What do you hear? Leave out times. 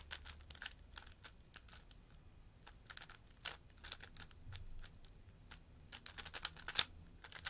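A 3x3 speedcube turned fast during a timed solve.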